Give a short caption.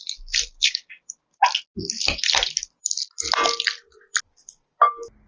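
Metal potato masher pressing and breaking up a block of soft tofu in beaten egg: about a dozen irregular wet squishing strokes.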